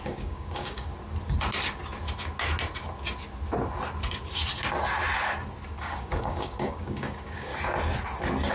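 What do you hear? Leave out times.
Black origami paper being folded and creased by hand: irregular soft crinkles, rubs and light taps of the paper on the table, over a faint low hum.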